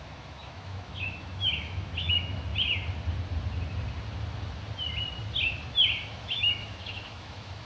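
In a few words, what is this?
bird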